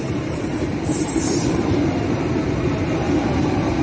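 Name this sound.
train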